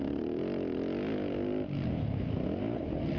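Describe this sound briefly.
Dirt bike engine revving hard and falling off again and again as the bike is ridden around a motocross track, heard loud and close from an onboard camera.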